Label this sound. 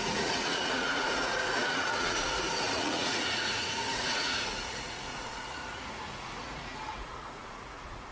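train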